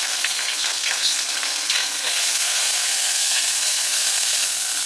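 Grated onion frying in hot oil in an aluminium saucepan, with a steady sizzling hiss and a few light clicks of a spoon stirring it. The onion is just starting to fry before it browns.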